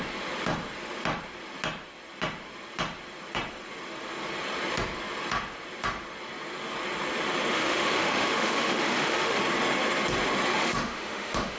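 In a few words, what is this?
hammer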